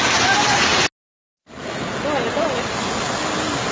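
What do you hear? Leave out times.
Steady noise of heavy rain and fast-flowing floodwater recorded on phones, in three short clips with a brief dropout between each.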